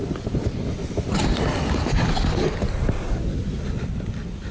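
Handling noise: scattered small clicks and knocks with a rustling stretch in the middle, over a steady low rumble.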